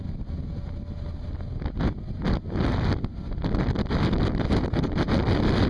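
Wind rushing and buffeting over a microphone on a moving motorcycle, with the motorcycle's engine running underneath; it grows louder in the second half as the bike picks up speed.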